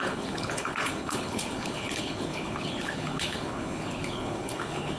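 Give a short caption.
Hands rinsing bell peppers and cucumbers in a plastic bucket of water: faint, irregular small splashes and drips.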